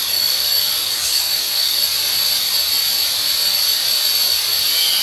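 Steady high hiss with a constant thin high-pitched tone running through it and no distinct events.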